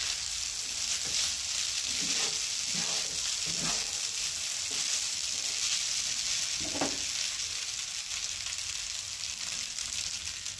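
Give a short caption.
Fried rice with vegetables and egg sizzling steadily in a frying pan while a slotted spatula stirs and turns it, with a few short strokes of the spatula against the pan.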